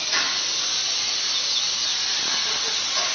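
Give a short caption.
Steady hiss, strongest in the upper range.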